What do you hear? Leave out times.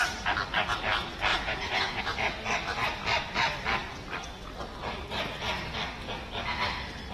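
A flock of flamingos honking and gabbling.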